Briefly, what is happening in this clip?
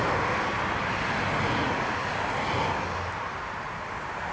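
Distant jet engines of a taxiing airliner heard through gusting storm wind.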